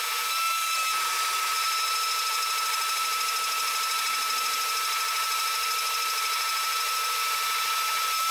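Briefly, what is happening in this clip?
CNC machine spindle running with a steady high whine over a hiss.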